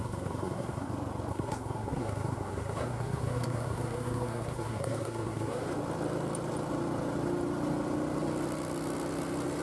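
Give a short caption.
Small motorcycle engine running at riding speed, its note stepping up and down a little with the throttle.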